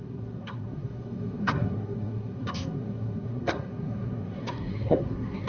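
A clock ticking quietly and evenly, one tick each second.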